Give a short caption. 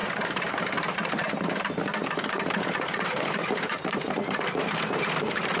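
Burning washing machine drum turning slowly on its motor, clattering and knocking rapidly and without a break over a steady low motor hum. The drum is chafing and coming loose as the machine is run to destruction.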